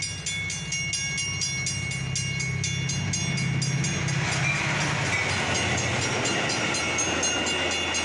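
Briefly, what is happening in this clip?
Grade-crossing warning bells ring rapidly and steadily as the gates are down. A Metra commuter train approaches with a low rumble that grows louder.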